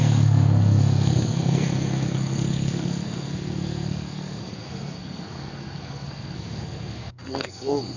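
A motor vehicle's engine drone, loudest about half a second in and fading away over the next few seconds, over a steady high buzz of insects. Near the end a man's voice briefly starts.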